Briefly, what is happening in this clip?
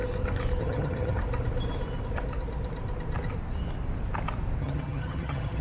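Street traffic.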